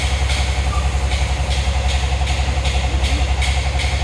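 An engine idling steadily with a fast, even low throb, with short light scraping strokes repeating about twice a second above it.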